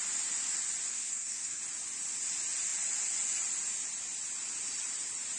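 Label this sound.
fountain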